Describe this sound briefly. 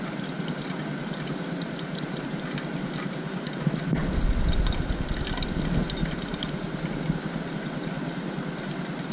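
Canister gas stove burning steadily under a stovetop espresso maker, with espresso streaming into the cup with small spits and ticks.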